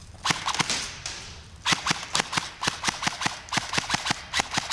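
Airsoft rifle firing: two shots about half a second in, then from about two seconds in a steady string of quick shots, roughly six a second.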